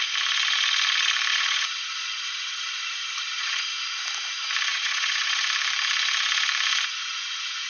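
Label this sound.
blade sharpening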